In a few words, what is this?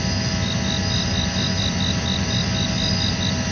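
insects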